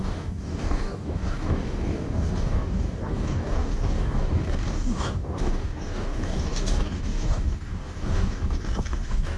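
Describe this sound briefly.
Wind rushing over the microphone of a mountain biker's action camera at speed, with the tyres rolling over dirt and loose rock and frequent short knocks and rattles from the bike over bumps.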